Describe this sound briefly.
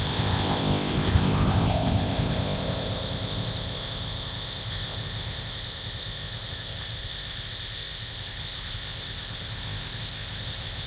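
Steady outdoor insect drone with a low wind rumble on the microphone.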